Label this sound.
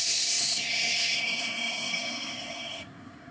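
air blow gun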